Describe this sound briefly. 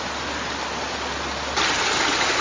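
Small waterfalls and rocky streams rushing and splashing, a steady water noise.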